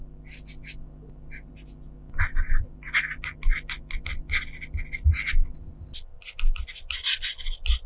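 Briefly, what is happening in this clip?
Graphite pencil (Derwent Graphic 4B) scratching across sketchbook paper in short, irregular strokes as it draws and writes.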